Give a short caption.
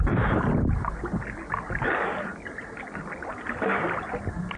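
Water splashing and sloshing around a person swimming, in irregular bursts.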